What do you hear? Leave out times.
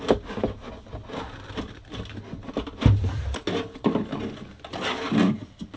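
Handling noise as a diesel air heater unit is worked loose and lifted out of its wooden compartment: irregular knocks, scrapes and rubbing of the housing against the plywood.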